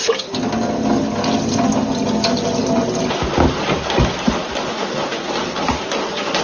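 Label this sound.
water tap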